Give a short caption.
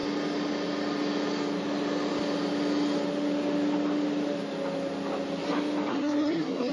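Hitachi 850 excavator running as it works, heard from inside the cab: a steady droning hum from the engine and hydraulics.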